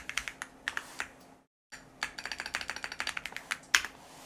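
Computer keyboard being typed on: two quick runs of keystrokes with a short pause between them, then one harder keystroke near the end as the command is entered.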